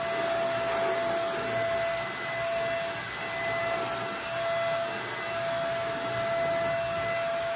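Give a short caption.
Wagner paint sprayer's turbine running steadily with a constant high whine over a hiss while paint is sprayed.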